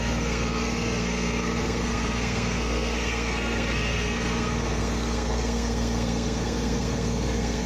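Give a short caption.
A sailboat's auxiliary engine running steadily under way while motor-sailing: a constant drone with an even hum and no change in pitch.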